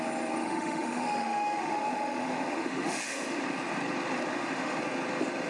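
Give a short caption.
A heavy utility bucket truck's engine running loudly and steadily.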